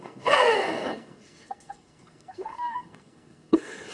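Pug whining: a loud falling cry about half a second in, then a short rising whine near three seconds in, with a sharp click shortly after.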